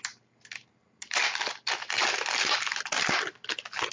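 Hockey card pack wrapper being torn open and crinkled by hand: a few short crackles, then a stretch of dense crinkling and tearing with a sharp thump near the end.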